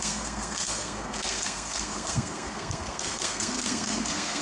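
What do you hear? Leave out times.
A plastic seasoning sachet crinkling and being shaken over a bowl, with scattered light clicks and rustles.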